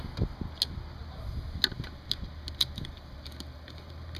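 Scattered sharp metallic clicks of a nut driver working the hose clamps on a rubber cold air intake tube as they are tightened, over a steady low hum.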